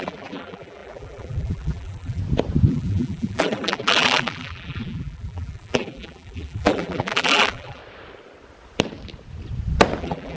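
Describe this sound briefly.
Consumer firework cakes from Bright Star's The Six Pack firing shot after shot.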